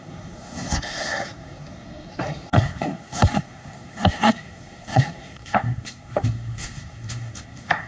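Knife chopping on a cutting board: about a dozen sharp, uneven knocks, starting about two seconds in and stopping near the end.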